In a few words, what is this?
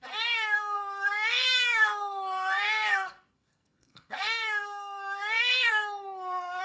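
cat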